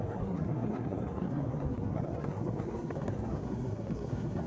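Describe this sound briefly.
Wind buffeting the microphone, steady and loud, with small waves breaking and washing up a sandy beach beneath it.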